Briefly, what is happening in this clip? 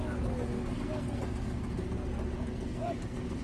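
Tractor-driven sorghum thresher running steadily under load, a loud constant low hum of the engine and threshing drum while grain is delivered. People's voices call out now and then over the machine.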